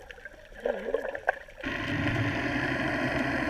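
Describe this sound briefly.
A boat's engine running steadily, heard underwater as a constant droning hum.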